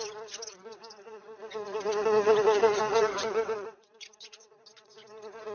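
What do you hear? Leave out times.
A fly buzzing: a steady, slightly wavering buzz that swells and fades as the fly moves closer and away.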